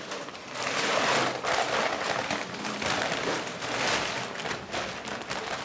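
A dry, granular ingredient poured from a paper sack into a large mixer bowl: a hissing rush that swells and eases in several surges as the sack is tipped.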